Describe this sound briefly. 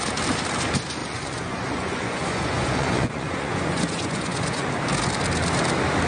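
Street traffic noise with a motor vehicle's engine running.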